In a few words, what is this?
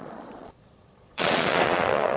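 rifle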